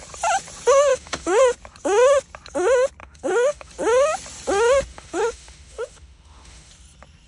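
Cavalier King Charles Spaniel crying plaintively, a quick run of short whines that each rise in pitch, about two a second, stopping about two-thirds of the way in.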